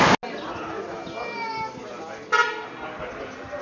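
A loud rushing noise that cuts off abruptly a moment in, then faint voices of people outdoors, with one brief, high-pitched sound about two and a half seconds in.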